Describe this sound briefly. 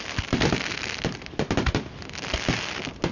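Japanese aerial firework shells (uchiage hanabi) bursting in quick succession.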